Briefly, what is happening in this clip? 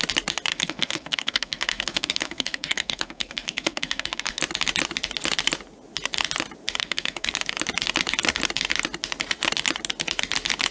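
Fast typing on a 3D-printed mechanical keyboard whose case is filled with rice as a dampener, set on a desk mat.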